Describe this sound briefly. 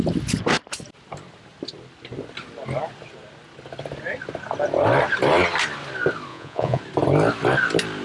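A trials motorcycle's engine blipping and revving in short bursts as it is ridden over rocks, with sharp knocks mixed in, and voices in the background.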